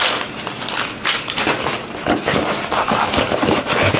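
Crumpled brown packing paper crinkling and rustling as it is pulled out and handled along with a cardboard shipping box, in irregular bursts of crackle with small knocks.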